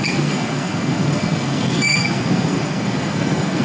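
Street traffic, motorcycles and cars passing with a steady rumble. Two short shrill chirps cut through it, one just after the start and a louder one about two seconds in.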